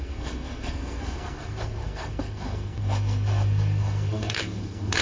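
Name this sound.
tape dispenser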